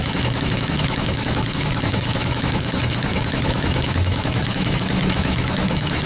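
Speed bag punched nonstop with alternating fists, rattling against its rebound board in a fast, even rhythm.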